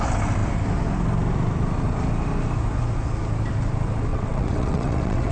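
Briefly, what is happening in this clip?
Motorcycle riding in traffic: steady engine and wind rumble.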